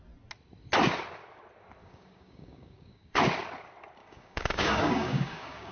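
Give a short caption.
Gunshots from a semi-automatic long gun.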